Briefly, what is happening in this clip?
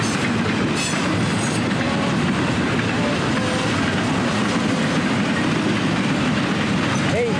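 Double-stack intermodal well cars of a freight train rolling past close by: a steady, loud rumble of steel wheels on rail.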